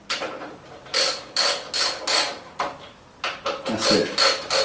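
Hand socket ratchet clicking in about ten short back-and-forth strokes, starting about a second in, as the front brake caliper mounting bolts on a motorcycle fork leg are tightened hand tight.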